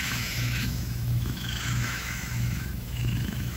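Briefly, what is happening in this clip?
Cat purring softly and steadily, a low pulsing hum.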